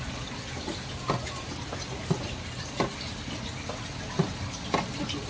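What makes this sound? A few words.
footsteps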